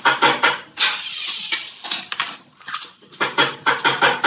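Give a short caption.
Cordless impact driver driving screws through a plastic crate's rim into a wooden lid, running in several short bursts of rapid clattering impacts.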